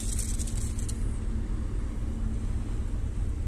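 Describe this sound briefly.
A freshly landed barracuda thrashing on wet rock.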